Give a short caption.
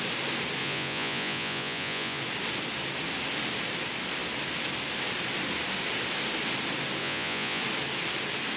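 Steady, loud rushing noise of a copper smelter's furnace hall, with a faint low hum underneath and no change in level throughout.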